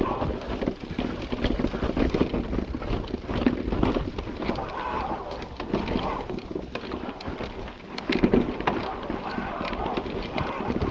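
Electric mountain bike riding over a rocky trail: tyres rolling and knocking on stone with frequent irregular clicks and rattles, and a low wind rumble on the microphone.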